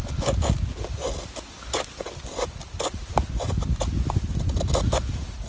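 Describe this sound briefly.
A D2-steel bushcraft knife shaving curls down a squared wooden batten to make a feather stick: a run of short, irregular scraping strokes of the blade on the wood.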